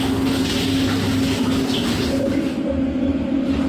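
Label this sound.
shower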